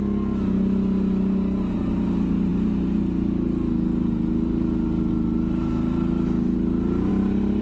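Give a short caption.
CFMoto CForce 1000 ATV's V-twin engine running steadily while riding down rough ground, its pitch wavering with the throttle.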